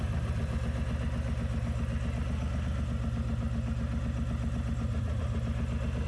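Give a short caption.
Harley-Davidson air-cooled V-twin engine idling steadily through an aftermarket two-into-one exhaust, a continuous low pulsing with no revving.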